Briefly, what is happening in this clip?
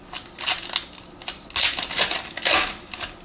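Basketball trading cards and a pack wrapper being handled on a tabletop: a handful of short, sharp swishes and taps as cards are slid and set down on a stack, with brief crinkling of the wrapper.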